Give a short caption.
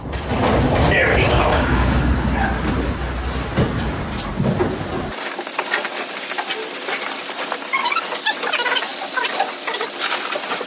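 Fabric car cover rustling and crinkling as it is pulled off a vehicle.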